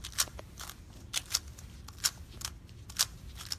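A 3x3 Rubik's cube being turned with bare feet: a string of irregular sharp plastic clicks as its layers snap round, about two a second, some in quick pairs.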